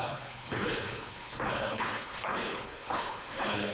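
A man's wordless vocalizing in a regular rhythm, a fresh voiced syllable roughly every 0.8 s, ringing in a bare room, as he marks time while dancing salsa hip rolls.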